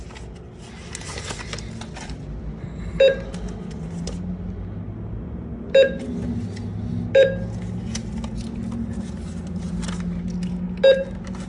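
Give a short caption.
Diebold ATM beeping at each key or screen press.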